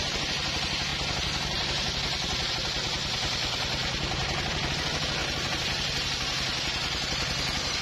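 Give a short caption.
Engine-driven circular sawmill cutting lengthwise through a log.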